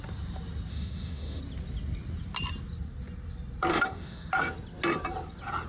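A metal utensil clinking several times against a stainless steel mixer-grinder jar as fried onion and tomato masala is put into it: one clink, then a quick run of four or so sharp clinks near the end.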